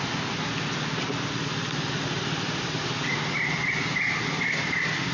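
Forest ambience with a steady low background hum. From about halfway, a run of about six short high chirps at one pitch.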